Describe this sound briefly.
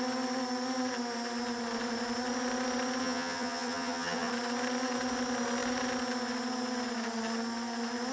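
Brushless motors and propellers of a 6-inch FPV quadcopter, heard through its onboard camera: a steady, loud whine.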